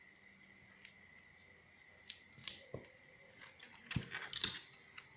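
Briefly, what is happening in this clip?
Paper pattern pieces rustling and crinkling as hands lift, fold and press them flat on a cloth-covered cutting table, with scattered sharp crackles.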